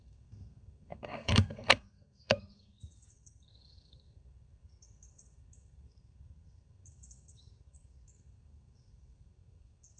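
A quick run of sharp clicks and knocks about one and a half seconds in, with one more a second later. Faint, high bird chirps come and go throughout.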